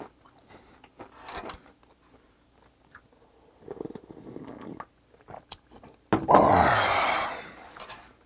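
Close-miked eating sounds: chewing and small mouth clicks, then slurping hot broth straight from an earthenware pot about four seconds in. Then comes a loud, breathy, satisfied 'ahh' exhale after the broth, the loudest sound here.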